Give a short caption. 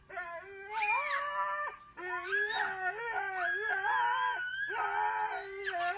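A husky howling and 'talking' in a series of long, wavering calls with short breaks, traded back and forth with a toddler's high-pitched shrieks and squeals.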